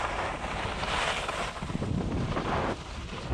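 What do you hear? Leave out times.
Wind buffeting a GoPro's microphone during a ski descent, with the hiss of skis sliding and turning on packed snow swelling and fading several times.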